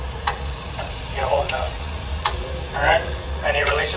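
Two sharp clicks about two seconds apart, with quiet voices in the room between them.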